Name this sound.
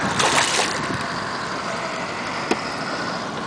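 fish splashing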